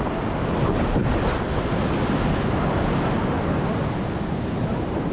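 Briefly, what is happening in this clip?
Steady rush of fast-flowing creek water, loud and unbroken.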